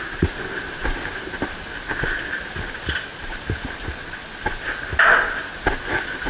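Footsteps walking over a littered floor in a derelict building: quiet, irregular taps and crunches, with one louder scrape about five seconds in.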